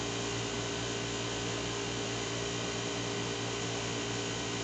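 Room tone: a steady hiss with a low hum, no distinct events.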